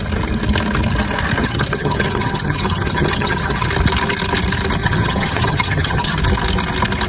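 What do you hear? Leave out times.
Trapped water draining out of a hole drilled in a fiberglass boat hull and splashing into a plastic bucket: the sign of water sitting under the floor in the foam-filled hull.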